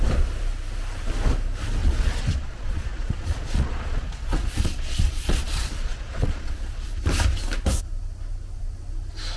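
Bedding and a fleece robe rustling as a person gets up from a bed, with soft knocks and footsteps on the floor, over a low steady hum. Near the end a curtain is pulled aside at the window.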